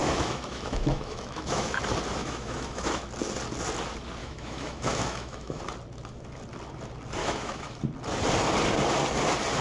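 Plastic packaging crinkling and rustling in irregular bursts as it is handled and unwrapped, with a few light knocks. The rustling is quieter for a couple of seconds past the middle and loudest near the end.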